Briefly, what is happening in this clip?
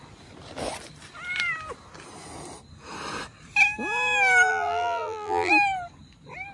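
Cats yowling at each other in a standoff.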